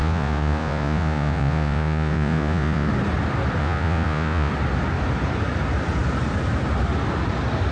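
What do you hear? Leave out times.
Steady street traffic noise: vehicles running past.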